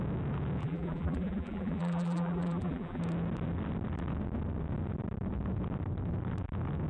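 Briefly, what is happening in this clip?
Banger racing car's engine heard from inside the cabin, running loud under racing load, its pitch rising and falling as the car accelerates and slows around the track.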